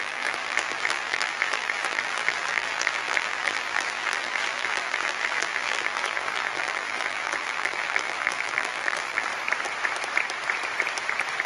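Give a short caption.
Large crowd applauding steadily, a dense, unbroken patter of many hands clapping.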